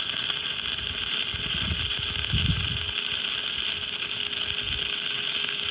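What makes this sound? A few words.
welding arc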